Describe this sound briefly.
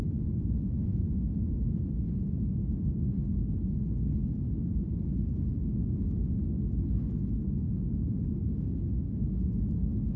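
Airliner's jet engines heard from inside the cabin while the plane is on the ground, as a steady low rumble.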